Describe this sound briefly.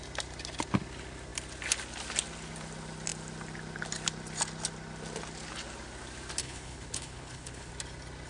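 Metal grabbers clicking and scraping, with weeds and dry stems crackling, as a dead rat is dragged out of undergrowth. Under it runs a steady low mechanical hum.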